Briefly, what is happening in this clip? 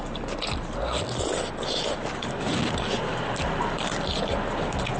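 Close-up eating sounds: wet chewing of raw squid.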